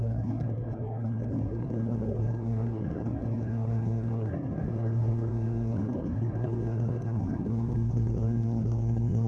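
Jet airliner cabin in flight: a loud, steady drone of engine and airflow noise with a deep hum.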